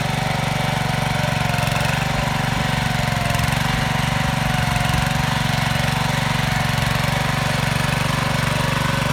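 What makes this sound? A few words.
power tiller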